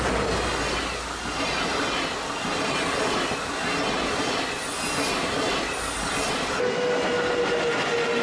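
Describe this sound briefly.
Train running along the track: a steady rumble of wheels on rails with clickety-clack and some wheel squeal.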